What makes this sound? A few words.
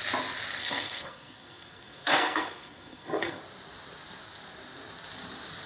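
frying pan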